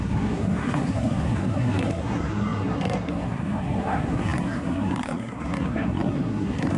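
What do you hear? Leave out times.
Several large touring and cruiser motorcycles running past in a procession, a steady low engine rumble, with voices from the crowd over it.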